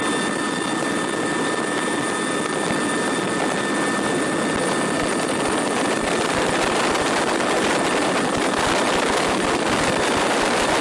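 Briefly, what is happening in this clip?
Atlas Oryx (Puma-derived) military transport helicopter in flight, heard from its open side door.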